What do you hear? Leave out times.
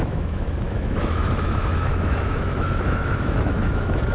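Motorcycle engine running under way, with wind and road noise on the microphone.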